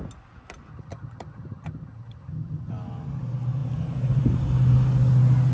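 A few light clicks and rattles of keys at a vehicle door lock, then from about two and a half seconds in a steady low motor-vehicle engine hum that grows louder and becomes the loudest sound.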